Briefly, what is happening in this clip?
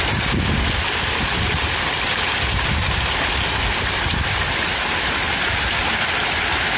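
Water splashing steadily from a pond fountain, a continuous rushing hiss.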